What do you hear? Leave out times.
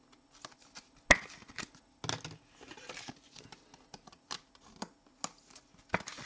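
Trading cards being handled on a tabletop: scattered light clicks, taps and rustles.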